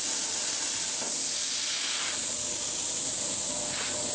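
CNC plasma cutter torch cutting 6 mm steel plate: a steady, loud high hiss of the plasma arc and air jet. About two and a half seconds in the sound thins as the arc goes out at the end of the cut, leaving the air hiss.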